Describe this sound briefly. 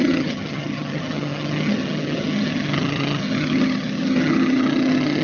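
Yamaha WR450F's single-cylinder four-stroke engine running hard on a dirt trail, its pitch stepping up and falling back as the rider works the throttle and gears, over a steady rush of wind and tyre noise.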